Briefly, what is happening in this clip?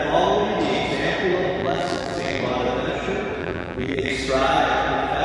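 A priest's voice praying aloud.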